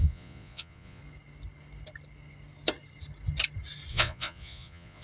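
Hand tools clicking and tapping on the rocker arms of a Cummins NT855 diesel engine during tappet adjustment: about six sharp metallic clicks at irregular intervals, the loudest near the end, over a faint steady low hum.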